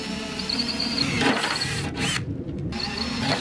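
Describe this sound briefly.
Cordless drill boring holes through the steel bottom of an ammo can, running in several stop-start bursts with short pauses.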